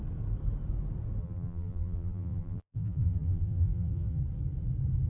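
Steady low rumble of a car driving over a rough off-road track. It breaks off for a moment about three seconds in, then comes back slightly louder.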